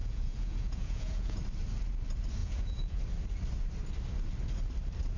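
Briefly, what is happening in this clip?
Freight cars of a long mixed freight train rolling past close by: a steady, heavy rumble of steel wheels on the rails.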